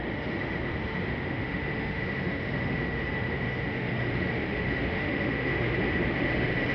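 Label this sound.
jet engine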